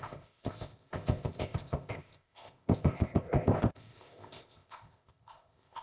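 A small child fussing in a run of short cries, loudest about two and a half seconds in and stopping abruptly a second later.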